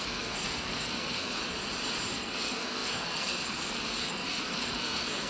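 Steady jet aircraft noise on the airfield: an even rushing sound with a faint high whine, unchanging throughout.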